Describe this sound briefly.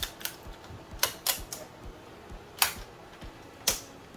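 Irregular plastic clicks and light taps from hands working inside an Epson ET-8550 inkjet printer around the printhead carriage, pulling off the shipping tape and transit restraints.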